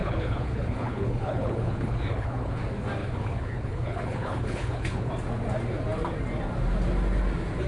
Guiyang St., Wanhua Dist., Taipei City - Traditional markets
Taipei City, Taiwan, 3 November 2012